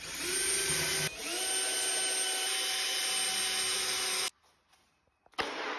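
A yellow DeWalt cordless drill running in bursts, drilling pocket holes through a jig and driving screws into pine boards. Two long runs, each whining up in pitch as the motor spins up, are followed near the end by a short burst that starts with a sharp click.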